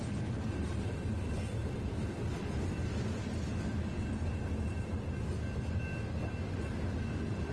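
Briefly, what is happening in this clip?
Loaded coal cars of a freight train rolling steadily past at close range: a continuous low rumble of steel wheels on rail, with irregular clicking and clacking over the rail joints.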